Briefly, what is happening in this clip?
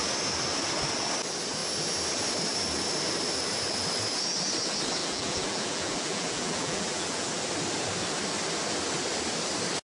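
Riverside forest ambience: water splashing and trickling as a fish is washed at the river's edge.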